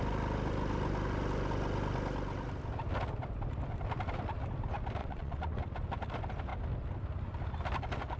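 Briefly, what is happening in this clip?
Honda motor scooter being ridden, its small engine running steadily under wind and road noise.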